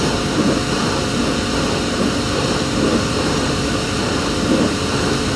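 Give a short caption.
Electric pressure washer running steadily: the pump motor hums under the hiss of the water jet from the lance.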